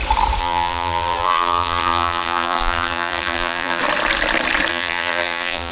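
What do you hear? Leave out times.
Hot coffee being poured into a cup, the pouring tone rising in pitch as the cup fills.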